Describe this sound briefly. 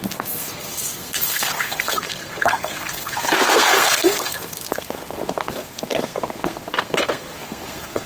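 Water splashing and sloshing as a landing net is dipped and swished in the lake at the shore, with scattered small knocks and splashes.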